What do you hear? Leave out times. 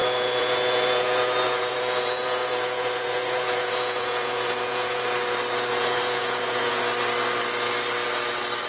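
The turbocharger on a homemade wood-fired turbo stove spins up with a high whine that climbs steadily in pitch.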